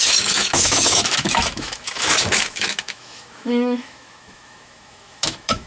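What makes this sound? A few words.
clothes hangers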